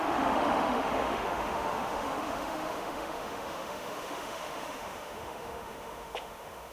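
A road vehicle passing by: tyre and engine noise that swells about half a second in and then slowly fades away. A single sharp click near the end.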